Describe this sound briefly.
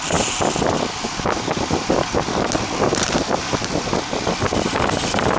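Road noise from a bicycle ridden at speed, picked up by a camera clamped to the handlebar: wind rushing over the microphone and tyres on asphalt, broken by frequent irregular rattles and knocks as the bike rolls over rough pavement.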